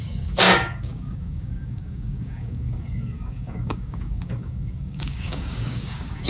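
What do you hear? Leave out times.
Handling noise from gloved hands and surgical instruments at a toe biopsy.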